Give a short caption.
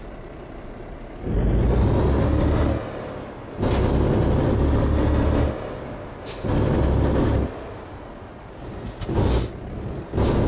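Heavy truck manoeuvring.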